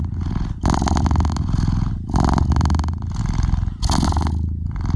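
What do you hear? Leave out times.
A domestic cat purring continuously: a low rumble that swells and fades in an even, repeating rhythm with its breaths in and out.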